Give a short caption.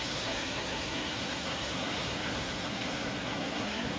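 Two piston-engined biplanes flying past in formation, their engines and propellers droning steadily.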